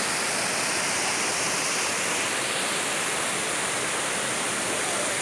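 Small jungle waterfall pouring into a rock pool: a steady rush of falling water.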